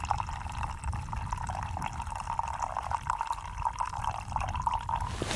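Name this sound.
pouring liquid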